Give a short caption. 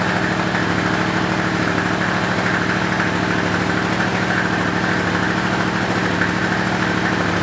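2017 Yamaha FZ-07's 689 cc parallel-twin engine idling steadily.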